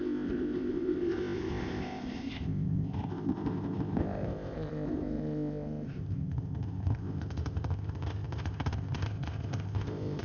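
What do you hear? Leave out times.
Drag-race cars doing burnouts one after another, engines held at high revs with the rear tyres spinning.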